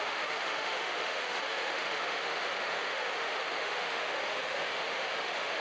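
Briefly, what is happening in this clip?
Ocean surf breaking and washing onto a beach.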